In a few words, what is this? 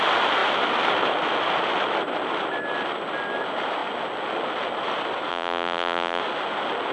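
wind noise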